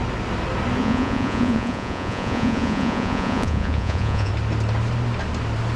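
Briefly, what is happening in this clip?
Engine of an off-road Toyota truck running on the trail, its note shifting up and down, with a few faint knocks.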